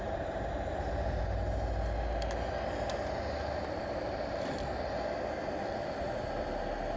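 Quick 861DW hot air rework station blowing steadily onto the board as it heats the flux and solder to reflow a chip, a constant rush of air. A low rumble swells about a second in and eases off a couple of seconds later.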